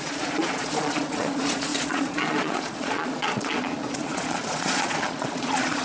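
Scattered light crunches and clicks of feet shifting on gravel, over a faint steady hum.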